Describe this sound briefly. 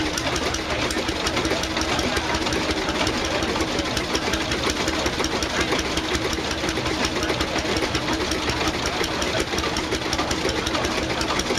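Small vintage Brons stationary engine running steadily at idle, an even, rapid knocking beat with a steady hum that holds unchanged.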